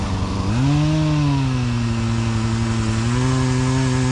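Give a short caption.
Two-stroke chainsaw cutting through fallen aspen trunks and branches, its engine pitch rising and sagging again and again as it revs and loads in the cuts.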